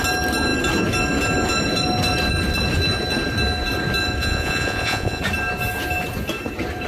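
Train rolling on the track: a low rumble with scattered clicks and knocks from the wheels. Several steady high-pitched tones ring over it and die away near the end.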